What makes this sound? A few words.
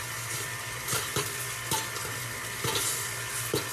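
popcorn popping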